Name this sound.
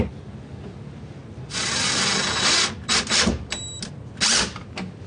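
cordless drill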